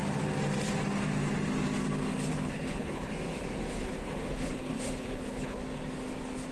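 Steady hum of a bathroom ventilation fan with a few low tones, growing quieter from about two and a half seconds in.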